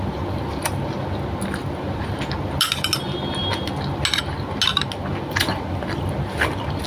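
Close-up eating sounds: a metal spoon clinks against a glass bowl and scoops through vinegary eggplant kinilaw about two and a half seconds in, with a short ring. Scattered mouth clicks and chewing follow, over a steady low hum.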